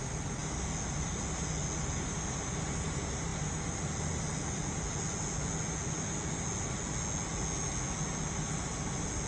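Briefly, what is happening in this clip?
Steady low rumble of a diesel train's engine, with insects buzzing in a steady high drone.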